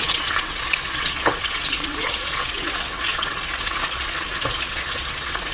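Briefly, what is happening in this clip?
Slices of homemade beef sucuk frying with eggs in hot oil in a frying pan: a steady sizzling hiss with scattered sharper pops and crackles.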